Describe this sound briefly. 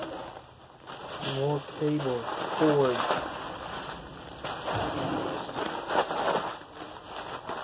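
Nylon and plastic bags rustling and crinkling as their contents are rummaged through by gloved hands, with scattered clicks and knocks of items being moved.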